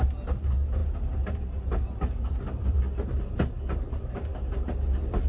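Narrow-gauge railway carriage running along the line: a steady low rumble with irregular clicks and knocks from the wheels on the rails.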